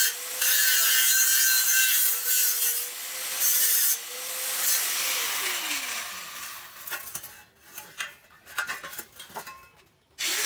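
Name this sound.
angle grinder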